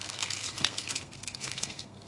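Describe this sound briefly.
Small plastic bags of diamond painting drills crinkling irregularly as they are picked up and sorted by hand.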